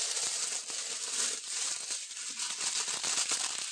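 Small clear plastic bags of round resin diamond-painting drills crinkling continuously as they are handled, with a fine rattle of the drills shifting inside.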